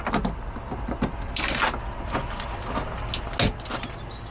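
Handling of a solar panel cable and its plug connector: scattered small clicks and rustles, with one sharper click nearly three and a half seconds in as the plug is pushed home, connecting the folding solar panel to the charge controller.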